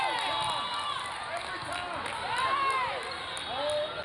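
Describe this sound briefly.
Indoor volleyball play.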